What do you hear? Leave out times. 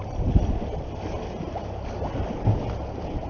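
Choppy sea water lapping against the side of a small boat, an even low wash of noise.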